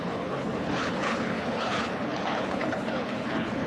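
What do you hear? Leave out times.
Hobby stock race car engines running in a steady low drone, with crowd voices chattering over them.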